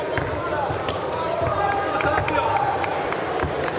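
Arena crowd noise with indistinct shouting and calling from the audience, and a few short knocks.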